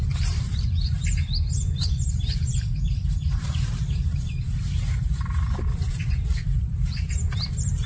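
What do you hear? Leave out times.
A small bird chirping in quick series of short, rising notes, in two bouts.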